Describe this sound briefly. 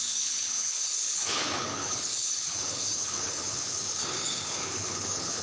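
Large cement mixer's skip hoist and motors running: a steady low hum under a continuous high-pitched metallic squeal.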